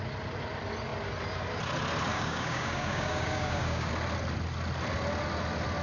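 Diesel engine of a front-loader farm tractor running under load as the bucket is driven into a sand pile, getting louder about two seconds in.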